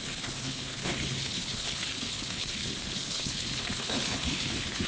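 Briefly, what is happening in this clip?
Hamburger patties sizzling on a charcoal grill grate over hot briquettes, a steady hiss with many small pops and crackles.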